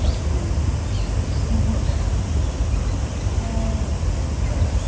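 Outdoor background noise: a steady low rumble with faint distant voices and a few faint high chirps.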